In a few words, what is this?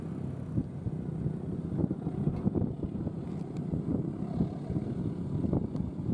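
diesel train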